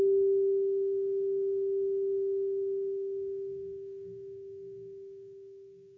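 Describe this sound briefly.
A struck meditation bell ringing out after a prayer.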